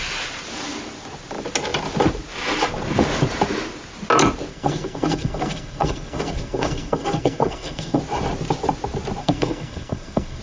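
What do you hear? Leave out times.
Hands working a screwdriver and cables at the screw terminals of an MPPT solar charge controller: scattered clicks, knocks and rubbing of wire and tool.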